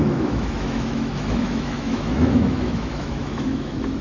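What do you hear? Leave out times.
Sea-Doo personal watercraft engine running at low speed.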